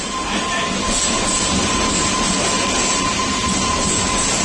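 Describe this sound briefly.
Multiple-unit passenger train running in along a station platform: a steady rumble of wheels on rail with a run of irregular knocks from the wheels over the rail joints, and a thin steady whine under it.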